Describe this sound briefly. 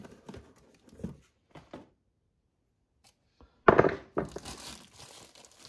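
Clear plastic packaging bag crinkling and tearing as a tool is unwrapped.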